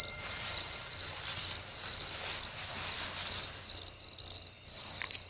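Night insects of the Amazon rainforest chirping in a steady high-pitched trill that pulses several times a second.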